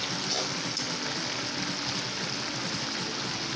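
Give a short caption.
Shrimp in red chili sambal sauce simmering in a frying pan, giving a steady bubbling sizzle.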